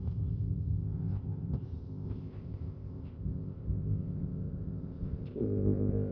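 Steady low rumble of a moving train heard from inside the carriage, slowly growing louder, with faint clicks and a louder surge of rumble about five and a half seconds in.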